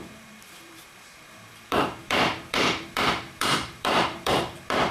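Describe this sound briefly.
Rubber mallet tapping a seized valve in a Honda 4.5 HP engine's block to work it loose after penetrating spray.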